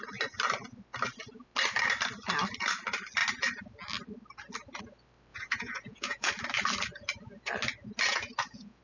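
Thin plastic wrapping crinkling and tearing as a small sealed package is opened by hand, in irregular bursts of crackle with short pauses.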